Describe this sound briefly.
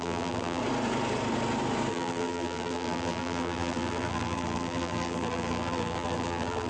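Old John Deere riding lawn tractor's engine running steadily under way.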